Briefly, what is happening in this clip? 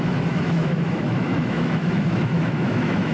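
PKP electric train passing through a station.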